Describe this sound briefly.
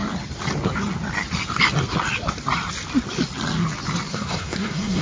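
Several pugs play-fighting, giving a run of low, wavering growls.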